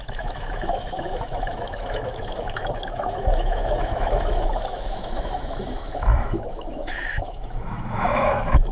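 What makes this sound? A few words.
underwater ambience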